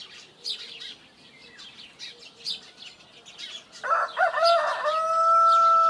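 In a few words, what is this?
rooster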